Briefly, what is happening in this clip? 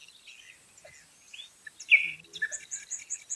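Birds chirping: short rapid trills and high thin whistles, coming and going.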